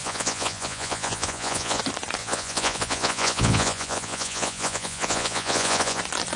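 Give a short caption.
Steady rain falling onto the open water of a lake: a dense, even hiss made of countless small drop splashes.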